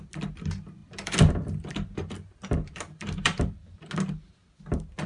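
Interior door's lever handle and latch being worked over and over: a rapid, uneven string of sharp metallic clicks and knocks.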